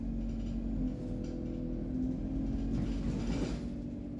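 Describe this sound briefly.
Single-deck bus under way, heard from inside the saloon: a steady engine drone and road rumble, the engine note stepping up and down in pitch as the bus speeds up and slows, with occasional knocks and rattles from the body.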